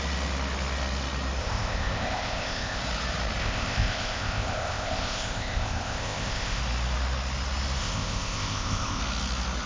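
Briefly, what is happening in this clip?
Seaplane's propeller engines running steadily, a strong low drone under a thin high whine that drifts slowly up and down in pitch.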